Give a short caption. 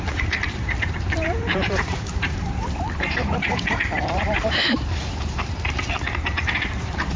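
Backyard hens clucking and calling softly now and then while they forage, short scattered calls over a steady low background rumble.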